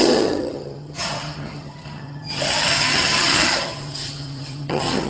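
Power drill working on the aluminium sliding-window frame in bursts: a short burst near the start, a longer run in the middle whose whine rises in pitch as the motor spins up, and another short burst near the end.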